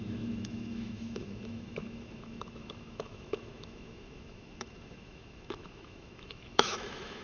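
Small clicks, taps and knocks of metal camp cooking gear being handled, echoing off the concrete walls of a bunker, with one louder knock near the end.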